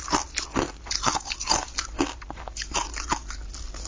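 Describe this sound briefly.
Ice cubes coated in matcha powder being bitten and chewed close to the microphone: a dense, uneven run of crisp crunches and cracks that keeps going.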